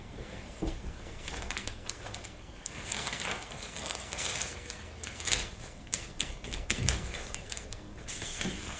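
Sheets of paper rustling and crinkling as they are handled, in short irregular bursts with small clicks.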